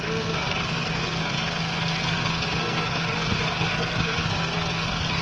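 Steady low hum like an idling engine, with a few faint ticks.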